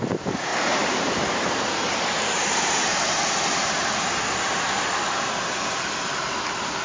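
Steady rushing wind and road noise of a car driving, heard from inside the cabin, settling in about half a second in.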